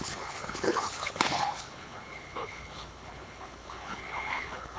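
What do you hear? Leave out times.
Several dogs play-fighting: barks and play noises.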